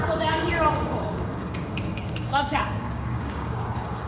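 Brief indistinct voice: a short falling phrase in the first second and another short sound about two and a half seconds in, over a steady low rumble.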